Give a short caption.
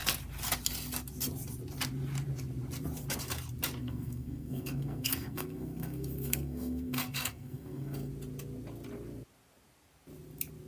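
A 2.5-inch hard drive being handled and fitted into a black drive bracket: scattered small clicks, taps and scraping of the bracket against the drive, over a low steady hum.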